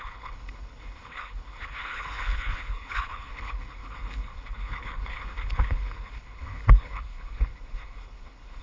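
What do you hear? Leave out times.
Skis sliding and turning through snow: a muffled swishing that swells and fades with the turns over a low rumble, broken by a few sharp knocks.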